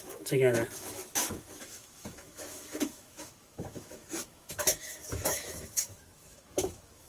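Irregular clicks, knocks and light clatter of objects being handled and set down, with footsteps as someone moves about a small room.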